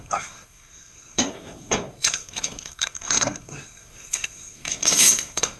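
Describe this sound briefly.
Metal tools and sockets clinking and rattling in the drawers of a Craftsman tool box as the drawers are handled.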